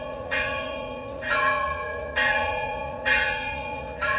Gyumri, Arménie - Gyumri bells
During the beginning of the Liturgy of Preparation, bells are ringing. The Deacon rings it by chiming, using ropes. Here in Gyumri, it's an extremely bad chiming. We can understand it by the fact the beautiful old bells were destroyed during the 1988 earthquake.